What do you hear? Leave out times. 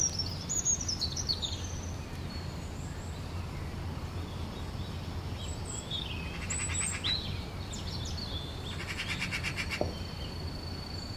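Wild birds chirping and calling in woodland: scattered short chirps and quick sweeping notes.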